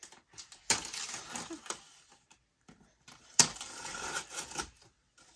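Box cutter slicing through the packing tape along the top seam of a cardboard shipping box: two cuts of about a second each, the first about a second in and the second a little past the middle, with lighter scratching of blade and cardboard between.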